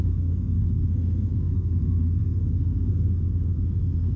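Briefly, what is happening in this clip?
Dynamic WT9 light aircraft's engine and propeller droning steadily, heard inside the cockpit in flight, with a deep, even low hum and no change in power.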